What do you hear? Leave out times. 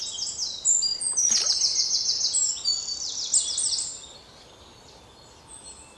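Birds chirping and trilling in a busy outdoor chorus, loudest in two stretches, with a thin sweep falling quickly from high to low pitch about half a dozen times.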